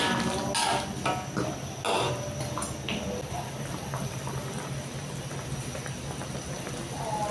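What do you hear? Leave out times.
Metal ladle stirring and scraping in an aluminium wok of chicken in soy sauce, with a string of sharp clanks against the pan, some ringing briefly.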